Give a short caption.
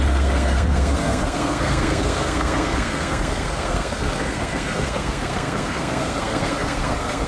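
A motor vehicle's engine running as it labours over a rough hill track.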